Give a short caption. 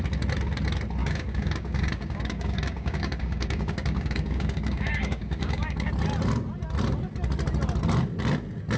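Street drag cars idling with a lumpy, choppy idle and short revs at the starting line.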